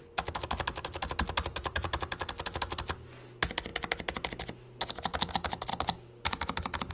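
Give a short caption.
Typing on a Roccat Magma Mini 60% keyboard with membrane switches: a quick, dense patter of soft, quiet key presses, broken by a few brief pauses.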